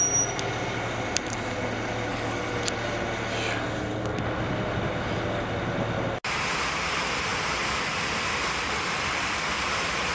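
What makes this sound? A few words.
aircraft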